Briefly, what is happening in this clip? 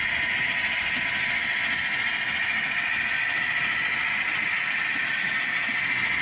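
Model railway train with a long string of wagons running on the layout's track: a steady rolling whirr of many small metal wheels on rails with the locomotive's motor, holding an even level with no stops or jolts.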